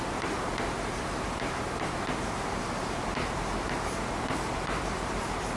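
Chalk clicking and tapping on a blackboard as words are written: sharp, irregular clicks, two or three a second with short gaps, over a steady low room hum.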